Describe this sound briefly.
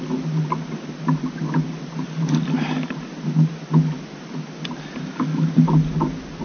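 Water sloshing against a plastic kayak hull while the boat rocks, with a steady low hum and scattered small clicks and knocks of gear handling.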